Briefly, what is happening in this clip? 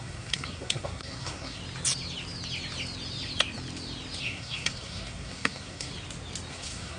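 Sharp crunches and clicks of someone biting and chewing grilled fish bones, scattered through, over birds chirping and clucking in the background.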